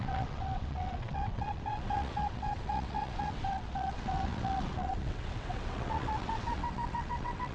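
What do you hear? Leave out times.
A paragliding variometer beeping rapidly, its pitch rising and falling with the climb rate, the sign of flying in lift.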